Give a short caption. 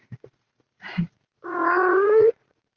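Domestic cat meowing in three drawn-out, wavering calls.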